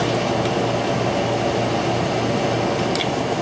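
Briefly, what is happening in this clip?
A steady low hum, with about six light scattered clicks of a screwdriver working the CPU cooler's metal mounting screws on the motherboard bracket.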